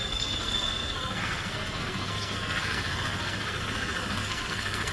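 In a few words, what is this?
vehicle engine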